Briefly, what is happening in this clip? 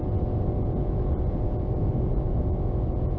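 Yamaha R1 inline-four with a Graves aftermarket exhaust cruising at a nearly steady engine speed, its note holding almost level over a dense low rumble of wind on the microphone.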